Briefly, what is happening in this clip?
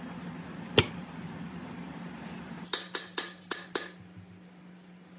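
Hammer blows on a steel drift held against an electric motor's rotor shaft, tapping the rotor into the motor housing during reassembly: one sharp blow.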